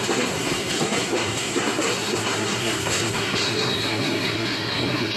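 Horizontal flow-wrap (pillow) packing machine running at about 250 packs a minute: a steady, rapid mechanical clatter over a constant hum.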